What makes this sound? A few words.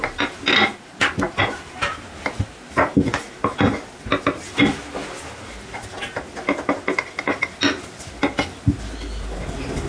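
rolling pin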